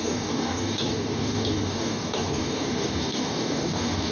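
Chicken momos frying in hot oil in an iron wok, a steady sizzle, with a metal spatula clinking against the pan twice, about a second in and again a little past two seconds.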